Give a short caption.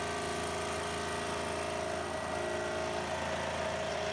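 MKT V-5E vibratory pile hammer with a timber pile clamp running on test, hanging free, driven by a hydraulic power pack: a steady mechanical drone.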